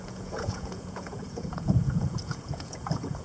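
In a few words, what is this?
boat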